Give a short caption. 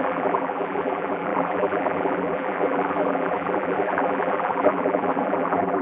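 A large waterfall's falling water.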